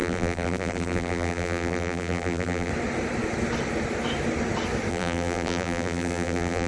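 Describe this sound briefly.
Steady low rumble with a constant droning hum from industrial plant and port machinery.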